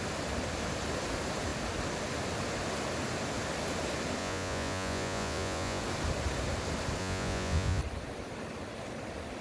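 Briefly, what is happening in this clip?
Small mountain river rushing over rocks: a steady noise of flowing water.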